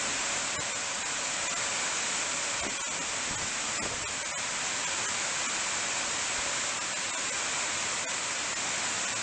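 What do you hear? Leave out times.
Automatic gantry car wash running over a car: a loud, steady rush of spraying water, with a faint machine hum under it.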